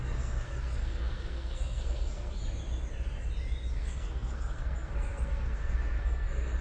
Park Górnik, Siemianowice Śląskie - metal workshop / factory
at the edge of park Górnik, sounds from a nearby factory or metal workshop
(Sony PCM D50, DPA4060)
Siemianowice Śląskie, Poland, 22 May 2019